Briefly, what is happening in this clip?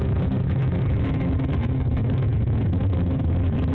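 Live rock band and crowd at an outdoor concert, recorded through an overloaded microphone so that everything runs together into a constant, heavily distorted bass-heavy rumble, with faint wavering voices above it.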